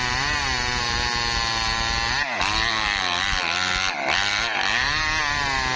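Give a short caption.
Petrol two-stroke chainsaw running steadily.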